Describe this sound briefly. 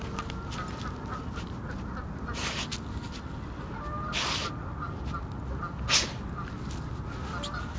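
Husky digging and snuffling into a hole in soil and dead leaves.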